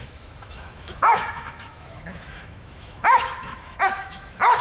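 Belgian Malinois barking four times: one bark about a second in, then three closer together near the end. It is threat barking at a decoy during protection training.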